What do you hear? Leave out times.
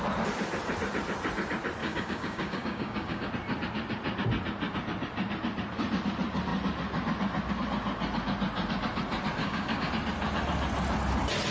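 Steam locomotive hauling a train, its exhaust beating in a steady rhythm.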